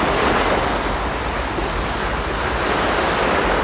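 Recorded ocean surf: waves washing on a shore as a steady rushing sound that swells and eases gently.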